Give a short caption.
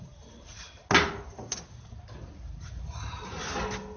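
Handling noise from a steel-cased arc welding transformer.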